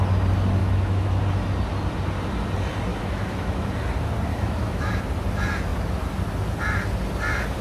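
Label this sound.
crow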